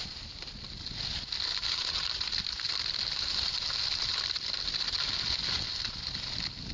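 Skis sliding over packed piste snow in a steady hiss, louder from about one and a half seconds in, with wind rumbling on the microphone.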